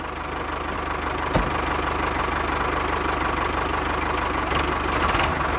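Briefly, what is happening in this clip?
A motor running steadily, with a rhythmic knock.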